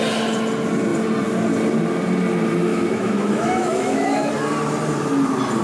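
A fairground ride running, its machinery giving a loud, steady hum with held tones, over general funfair din; a few wavering tones rise and fall about three and a half seconds in.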